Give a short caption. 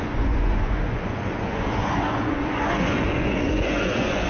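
Road traffic on a city street.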